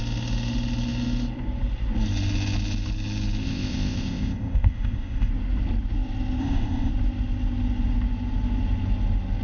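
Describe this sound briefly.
Exhaust of a 1995 BMW E36 M3's straight-six running at low revs, heard right at the twin tailpipes, through a stock muffler with its packing removed and the catalytic converter and resonator deleted.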